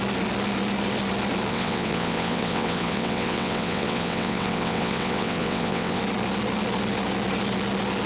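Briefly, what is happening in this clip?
A 1972 L88 427 big-block Chevrolet V8 with a solid-roller cam runs on an engine dyno.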